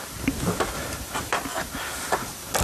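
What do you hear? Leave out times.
Scattered light clicks and taps of corrugated metal roofing sheets being handled.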